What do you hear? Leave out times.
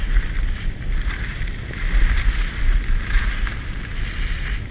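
Skis hissing and scraping over packed snow, rising and falling in swells, with wind rumbling on the microphone.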